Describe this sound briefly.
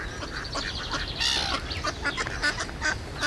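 Mallard ducks quacking on a pond.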